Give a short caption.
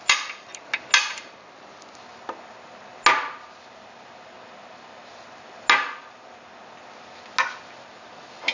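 A hand hammer striking metal.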